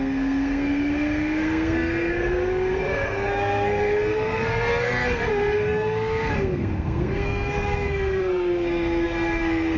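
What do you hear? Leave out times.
Sport motorcycle engine heard from onboard at speed, with wind rush.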